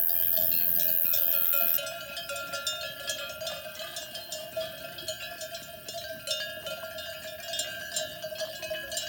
SBG, Ctra. Farreres - Anochecer
Escena a la caída del sol un dia cualquiera de verano junto a la Carretera de les Farreres.